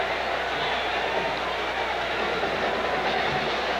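Steady crowd noise from a large stadium crowd, heard through an old television broadcast recording with a low hum underneath.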